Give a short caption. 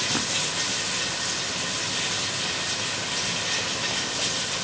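Flour-dredged chuck roast cubes sizzling steadily in hot oil in a large pot as they brown, still searing and not yet ready to turn.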